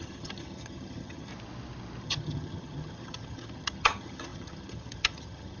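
Scattered small plastic clicks and ticks as a hobby knife and fingertips pry at the seam of an HP Chromebook 11 G5's touchscreen assembly. A few isolated clicks come first, then a quicker run of sharper clicks near the end.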